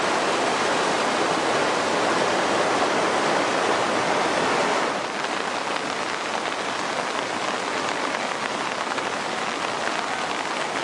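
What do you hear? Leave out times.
Seasonal creek in flood after heavy rain, its churning muddy white water rushing steadily.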